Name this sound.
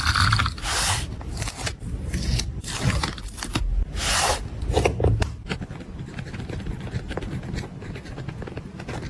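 paper handling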